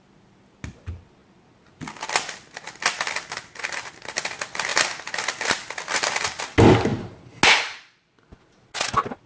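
GAN 356 XS 3x3 speed cube being turned at full speed for about five seconds, a dense rattle of plastic clicks and clacks. It ends in a loud thud as the hands slap down on the stackmat timer to stop it. A second sharp knock follows about a second later, and a brief clatter comes near the end.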